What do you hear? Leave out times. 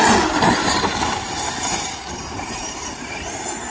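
Losi 5ive-T RC truck driving on sand, its Lehner brushless motor whining up and down with the throttle over the hiss of tyres churning sand.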